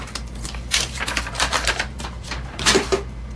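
Irregular sharp clicks and taps of craft supplies being handled and set down on a tabletop, busiest between about a half and two seconds in, with another pair of taps near the end.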